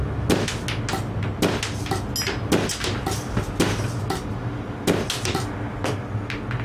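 Homemade semi-automatic airsoft gun with a copper-pipe barrel firing a string of shots, sharp pops about two a second that thin out near the end, over a steady low hum.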